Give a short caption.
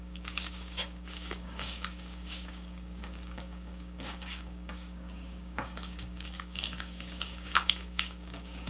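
Sheet of paper being handled and creased while an origami paper airplane is folded by hand: faint, scattered crinkles and rustles at irregular intervals. A low steady hum runs underneath.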